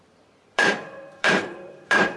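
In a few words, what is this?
hammer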